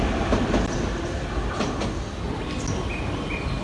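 Low rumble of a departing Tobu 100-series Spacia express train, dying away over the first second or so as it moves off. Short repeated high chirps begin near the end.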